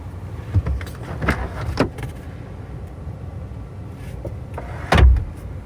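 Porsche 911 (992) glovebox opened with a few quick latch clicks and knocks, then shut with one solid thump about five seconds in, the loudest sound.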